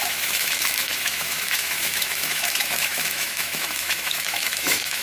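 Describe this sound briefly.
Ennai kathirikai gravy sizzling and crackling in a frying pan, with stuffed brinjals frying in oil just after masala water has been poured in. The sizzle slowly dies down as the added liquid heats.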